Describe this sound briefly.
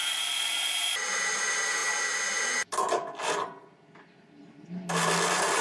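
Metal lathe turning a metal workpiece: a steady spindle and motor whine with the hiss of the cutting tool.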